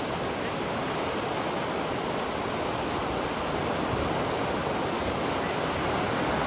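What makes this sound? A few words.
ocean waves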